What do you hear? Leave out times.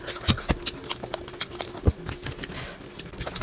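Close-miked eating sounds of an Indian curry-and-rice meal: chewing with frequent short crunching bites.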